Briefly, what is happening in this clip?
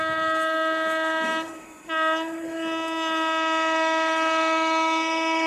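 WAP-4 electric locomotive's horn sounding three long, steady single-pitched blasts.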